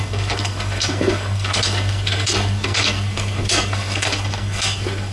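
Wheeled gait harness walker clicking and knocking irregularly, about two or three sharp clicks a second, as it is pushed along with each step, over a steady low hum.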